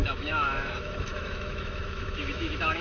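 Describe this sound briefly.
A small boat's outboard motor running steadily as the boat travels along the river, with sharp knocks from the hull striking the water.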